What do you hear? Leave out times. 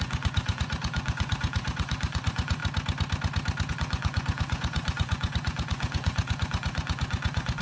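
Small water-pump engine running steadily with an even, rapid pulse, unchanging throughout.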